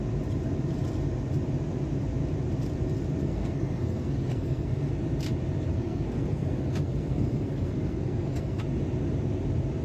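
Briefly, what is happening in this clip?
Airliner cabin noise in flight: the steady rumble of the jet engines and airflow, with a faint steady whine running through it.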